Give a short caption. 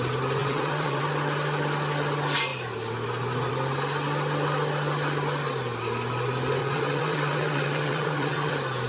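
Borewell drilling rig running at a steady drone.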